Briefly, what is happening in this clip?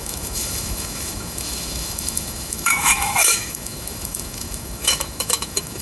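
Small metal items clinking.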